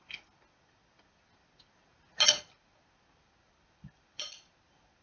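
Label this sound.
spoon and bowl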